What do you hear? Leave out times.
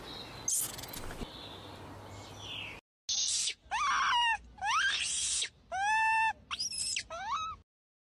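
A run of different animal sounds with short silences between them.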